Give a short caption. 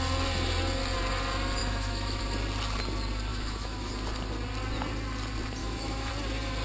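Flyduino Nanoquad quadcopter's motors and propellers buzzing overhead, a thin whine whose pitch wavers up and down as the throttle changes, over a low steady rumble.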